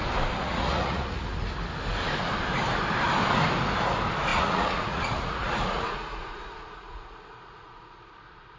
rudolstadt, station, freighttrain passing
Nearby the station at the railroad tracks. The sound of a fast freighttrain passing by. I was a bit astonished of the powerful wind that was effected by the train.
soundmap d - topographic field recordings and social ambiences